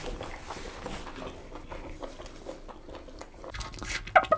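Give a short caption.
Eating at the table.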